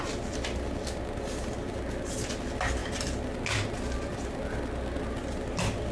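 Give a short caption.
Baseball cards being flipped through and sorted by hand: scattered light clicks and taps of stiff card edges against each other and the table.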